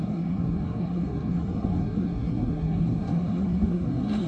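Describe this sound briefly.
Car engines at close range: one holds a steady idle while others pass or rev, their pitch swinging up and down.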